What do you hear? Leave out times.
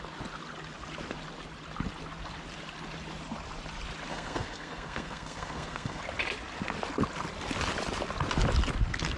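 River water running steadily.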